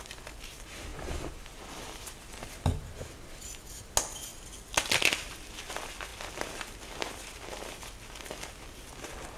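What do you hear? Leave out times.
Hands squeezing and crumbling reformed gym chalk in a heap of loose chalk powder: a steady soft crunching and crackling.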